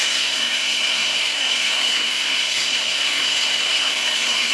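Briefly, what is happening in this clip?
Shop vacuum running steadily with a high whine, its suction drawing air through a Lego vacuum engine.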